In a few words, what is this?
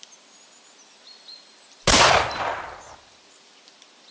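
rifle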